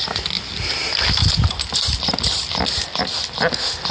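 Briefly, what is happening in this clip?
Hand trigger spray bottle squirting liquid cleaner onto a muddy RC car chassis: a rapid, irregular series of short hissing squirts.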